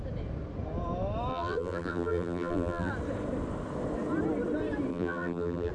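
Steady wind rumble on a rider's camera microphone high on a fairground thrill ride, with people talking over it from about a second in.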